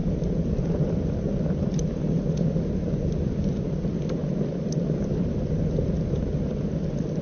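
Wood fire burning: a steady low rush of flames from logs leaning upright in a self-feeding fire lay, with scattered sharp crackles and pops.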